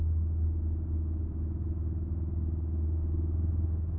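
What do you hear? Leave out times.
Ford Focus RS heard from inside the cabin, cruising at a steady speed: an even, low engine and tyre drone that barely changes in pitch.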